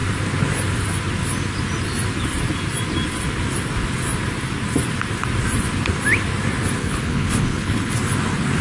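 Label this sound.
insect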